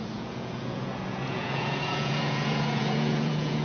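Street traffic with a motor vehicle passing: a low engine hum that grows louder through the second half and peaks near the end.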